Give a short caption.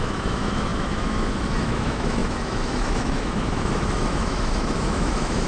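Motorcycle ridden at highway speed and accelerating to over 100 km/h, heard through a helmet-mounted mic as a steady rush of wind over the engine running.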